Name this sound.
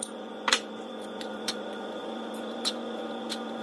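utensil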